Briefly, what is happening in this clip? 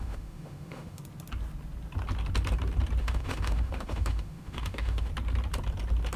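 Typing on a computer keyboard: rapid key clicks in several quick bursts separated by short pauses.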